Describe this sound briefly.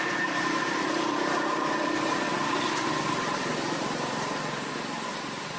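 A motor vehicle passing by.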